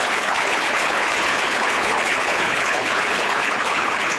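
Audience applauding: dense, steady clapping from a large crowd.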